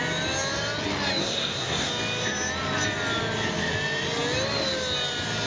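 Radio-controlled model helicopter flying: a steady, loud whine from its engine and rotor, the pitch dipping and rising again several times as it swoops through manoeuvres.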